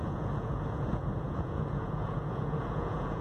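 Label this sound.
car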